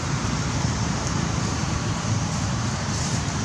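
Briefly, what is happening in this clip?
Steady outdoor background noise: a continuous low rumble with a fainter hiss above it.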